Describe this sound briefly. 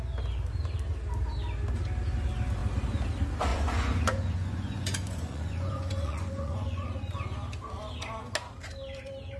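Chickens clucking in the background with many short, high falling chirps over a steady low rumble. A few sharp clicks and a brief rustle come from handling the plastic motorcycle headlight housing while the stock bulb is taken out.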